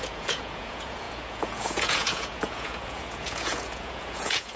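Handling noises: scattered light clicks and knocks, with a spell of rustling about two seconds in and a sharper click near the end, over a steady low hum.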